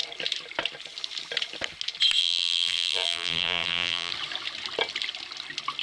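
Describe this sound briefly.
A scuba diver breathing through a regulator underwater.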